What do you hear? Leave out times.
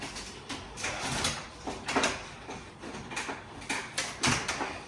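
Irregular knocks, clicks and scrapes of hands and plumbing fittings inside an under-sink kitchen cabinet, as a washer dryer's hoses are being connected.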